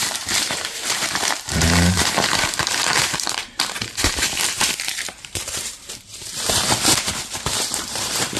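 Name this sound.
packaging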